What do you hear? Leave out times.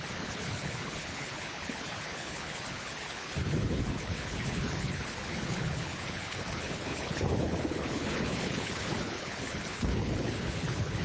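Steady heavy rain with rolling thunder.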